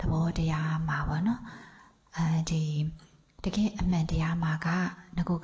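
Only speech: a woman talking into a handheld microphone in short phrases, with two brief pauses.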